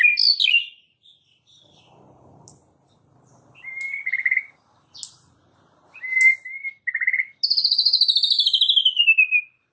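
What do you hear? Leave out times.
White-rumped shama singing in separate phrases of rapid trills, chattering notes and whistled slurs.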